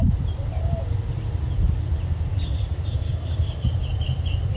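Birds chirping over a steady low rumble of outdoor background noise. A soft low bump comes just after the start, and a run of quick, high chirps comes in about halfway through.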